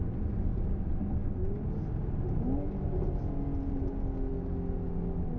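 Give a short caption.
The Mercedes-AMG 43's 3.0-litre twin-turbo V6, heard from inside the cabin while driving: a steady engine drone.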